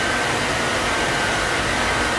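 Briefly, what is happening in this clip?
Steady whooshing of an air blower or fan, even throughout, with a faint steady whine.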